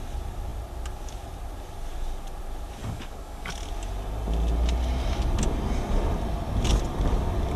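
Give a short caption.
Car cabin noise while driving: steady low road and engine rumble.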